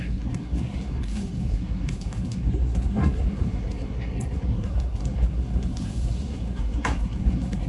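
Amtrak Acela train running on the track, a steady low rumble heard from inside the passenger car, with a couple of sharp knocks.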